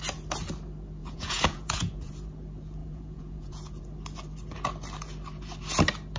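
Tarot cards being drawn from the deck and laid face-up on a wooden tabletop: a handful of short, soft snaps and taps, the loudest about five and a half seconds in, over a faint steady hum.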